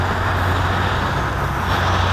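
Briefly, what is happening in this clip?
Steady outdoor traffic rumble.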